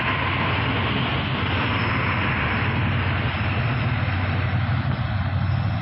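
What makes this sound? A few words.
engine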